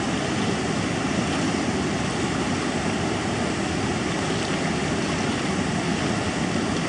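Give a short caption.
Class 3 whitewater rapids rushing steadily over rocks.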